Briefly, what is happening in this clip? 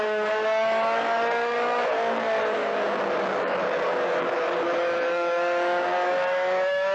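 Four-cylinder race car engine heard from inside the cabin under hard running.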